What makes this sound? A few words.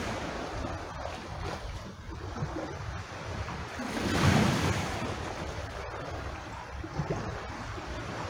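waves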